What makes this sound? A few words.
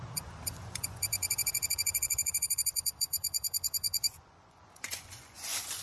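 pinpointer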